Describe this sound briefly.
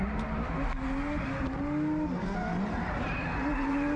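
Drift car engines revving hard and falling back again and again.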